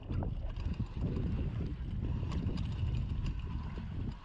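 Mountain bike rolling over a rocky trail: wind buffeting the microphone as a low rumble, with frequent rattles and clicks from the bike and tyres on stones.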